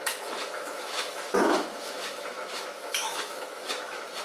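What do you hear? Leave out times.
Chewing a mouthful of raw celery stick: a handful of short, crisp crunches at irregular intervals.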